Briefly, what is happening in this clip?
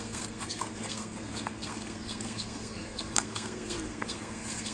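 Small scissors snipping through paper in short, irregular cuts.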